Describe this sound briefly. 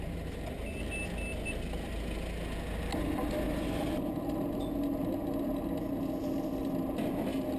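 Vehicle engine noise around parked vans.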